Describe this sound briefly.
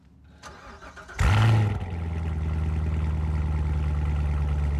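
Chevrolet C7 Corvette Stingray's 6.2-litre LT1 V8 with the Z51 performance exhaust starting from cold: a short crank.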